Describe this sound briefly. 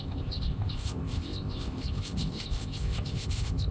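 Brush scrubbing stain onto a wooden door in quick, repeated scratchy strokes, over a low steady background rumble.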